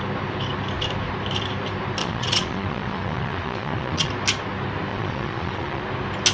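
Plastic modular switch and socket pieces being handled and pressed into a plastic switchboard plate: a run of irregular sharp clicks and small plastic squeaks, over a steady low hum.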